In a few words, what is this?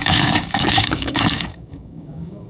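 dried chillies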